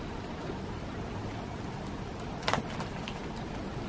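Near-quiet room tone with a few faint clicks and taps in the middle, fingers handling a plastic Blu-ray case.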